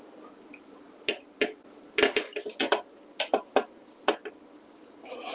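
Hand wrenches clinking on metal as they are handled and fitted to a bicycle crank puller: about ten sharp, separate clinks through the middle, then a short scrape near the end.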